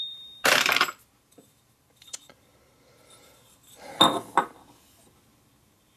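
Metal-on-metal handling of a used Harley Knucklehead piston and its wrist pin: a ringing clink, a short scrape as the pin slides in the piston, then about three and a half seconds in two sharp knocks as the piston is turned over and set on the steel workbench.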